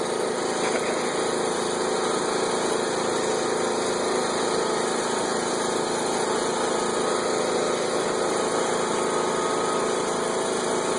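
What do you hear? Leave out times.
Craftsman LT1500 lawn tractor engine running steadily as the tractor drives along.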